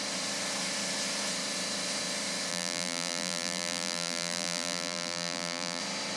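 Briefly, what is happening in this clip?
Steady mechanical running noise from workshop machinery.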